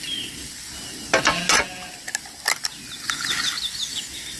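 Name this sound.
wood stove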